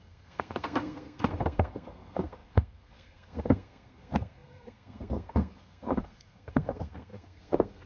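Footsteps crunching on fresh snow: irregular short crunches, about one or two a second, starting about half a second in.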